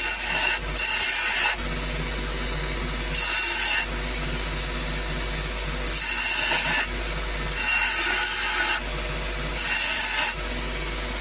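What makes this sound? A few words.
belt sander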